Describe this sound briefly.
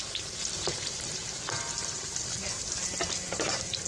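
Chicken wings deep-frying in hot oil: a steady sizzle with frequent sharp pops and crackles.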